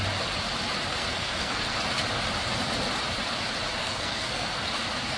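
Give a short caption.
Heavy hail coming down steadily: a dense, even hiss of hailstones striking the ground, deck and roofs, with a low rumble underneath.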